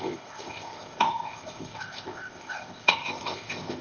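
Metal spoon stirring mutton curry and potatoes in a clay pot, scraping and clinking, with two sharper knocks against the pot about a second in and about three seconds in. Light sizzling from the cooking underneath.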